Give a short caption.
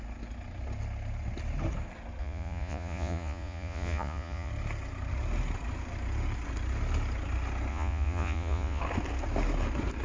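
Mahindra Thar's engine running at low revs as the 4x4 crawls over loose rocks, growing louder as it nears, with scattered clicks and knocks of stones under the tyres.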